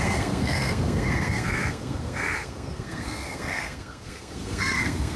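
A group of crows cawing over and over, squabbling among themselves. The calls thin out in the middle and pick up again near the end.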